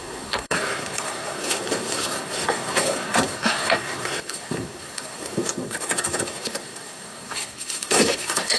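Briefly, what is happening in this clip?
Scattered, irregular metallic clicks and knocks of hand tools working on steel brake pipes and their fittings.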